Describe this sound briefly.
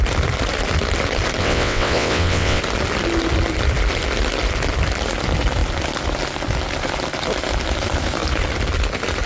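Steady patter of light rain, with irregular low rumbles of wind on the microphone.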